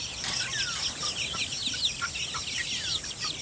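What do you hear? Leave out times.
A flock of young chickens peeping without a break, many short falling peeps overlapping.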